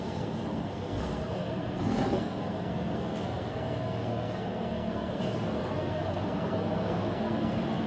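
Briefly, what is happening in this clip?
Mercedes-Benz Citaro C2 Hybrid city bus idling at a stop.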